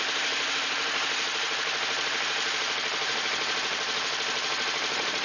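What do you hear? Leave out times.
1957 Lister FR2 two-cylinder diesel engine cranked on its 12-volt electric starter.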